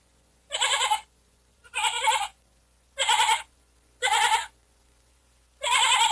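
A lamb bleating five times, about a second apart. Each bleat is a short, quavering call of about half a second.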